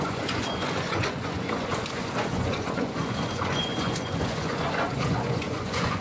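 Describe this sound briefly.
Water jet spraying and spattering against the shotcrete tunnel face, a steady hiss with dense crackling, over the deep rumble of a Herrenknecht tunnel boring machine cutting through the rock behind the wall as it nears breakthrough.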